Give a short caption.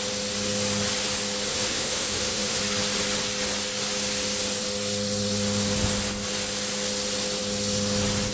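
Pressure washer running: a steady machine hum under the hiss of the high-pressure water spray.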